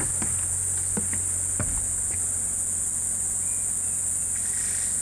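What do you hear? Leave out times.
Insects in a steady, high-pitched chorus, over a steady low hum. Scattered sharp knocks sound now and then.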